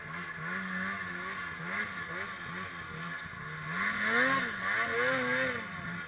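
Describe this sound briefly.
Snowmobile engine under load climbing through snow, revving up and down again and again.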